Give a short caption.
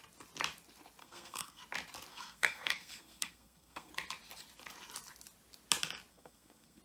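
Old English Sheepdog puppy gnawing a whole dried quail treat: irregular crunches and crackles of bone and dried skin between its teeth.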